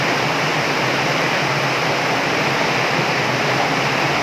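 Water rushing and foaming over a shallow concrete step in a culvert channel, a steady, even noise.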